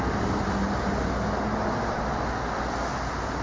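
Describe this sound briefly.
Heavy city street traffic at an intersection: cars and taxis driving past with a steady road noise. Engines rise in pitch several times as vehicles pull through.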